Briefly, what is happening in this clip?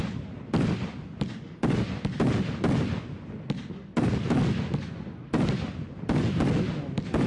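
Aerial fireworks bursting in quick succession.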